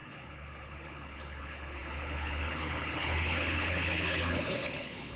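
Hino 500 ten-wheel diesel truck approaching and passing close by, its engine growing louder to a peak about three and a half seconds in, then fading as a high tyre hiss slides down in pitch.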